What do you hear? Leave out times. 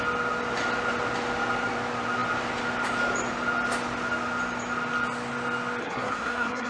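New York City subway train of R46 cars pulling into an elevated station, its wheels clicking over the rail joints.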